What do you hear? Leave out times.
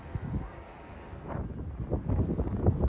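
Wind buffeting the microphone over outdoor street ambience.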